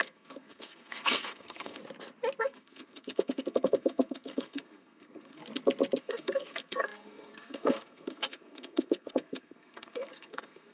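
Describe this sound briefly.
Fingers tapping, pressing and rubbing on a phone's glass screen protector: irregular small clicks and light knocks.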